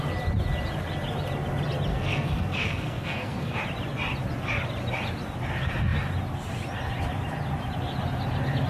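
Outdoor ambience: a steady low hum, with a run of about seven short, high calls, about two a second, from about one and a half seconds in to about four and a half seconds in.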